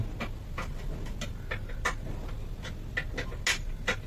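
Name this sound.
chisel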